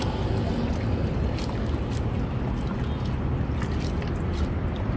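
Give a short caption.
Seawater washing and gurgling against shoreline rocks, a steady wash with a low hum underneath.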